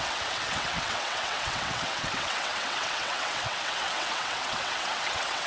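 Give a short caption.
A muddy creek running high and fast, a steady rushing of water.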